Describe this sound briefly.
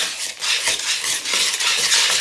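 Wire balloon whisk beating egg yolks, flour and cocoa into a chiffon cake batter in a bowl: a fast, steady swishing and scraping of the wires.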